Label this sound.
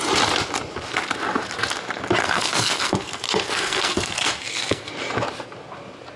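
plastic wrap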